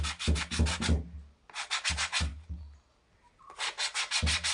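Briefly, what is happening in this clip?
Sandpaper rubbed in quick back-and-forth strokes over a hand-carved wooden fishing-lure body, smoothing its outer surface.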